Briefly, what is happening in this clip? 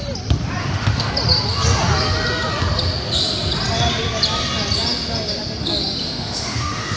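Basketball game in a gym: the ball bouncing on the court, sneakers squeaking, and many spectators talking and calling out, echoing in the large hall.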